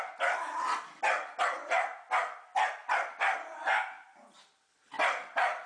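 Scottish Terrier barking at a vacuum cleaner in a rapid run of sharp barks, about three a second, pausing for about a second near the end before starting again.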